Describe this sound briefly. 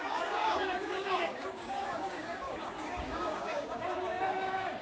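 Several people talking at once, their voices overlapping into a steady chatter.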